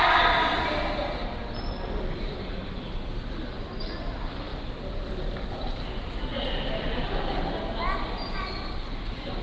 Daan Park Station, Taipei City - In the station lobby
In the station lobby